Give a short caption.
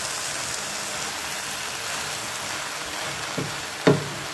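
Soya chunks and masala sizzling in an oiled non-stick frying pan while being stirred with a spoon: a steady frying hiss, broken by a few sharp knocks of the spoon against the pan, two of them louder than the rest.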